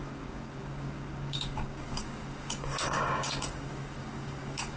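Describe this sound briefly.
Computer keyboard keys and mouse buttons clicked now and then, single taps and short runs of clicks, over a faint steady low hum.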